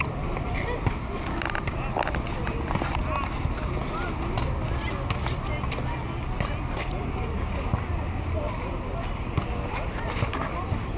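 Ambience of a youth football match: distant children's voices and shouts from the pitch, with a few sharp knocks of the ball being kicked at irregular moments, over a steady low rumble.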